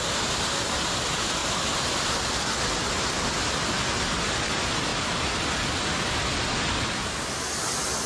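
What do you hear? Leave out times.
Mountain stream water rushing steadily, a loud, even rush.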